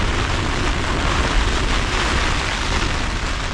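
Storm wind and driving rain battering a Nortent Vern 2 tent's flysheet, heard from inside: a loud, steady rush of rain on the fabric over a low rumble of buffeting gusts.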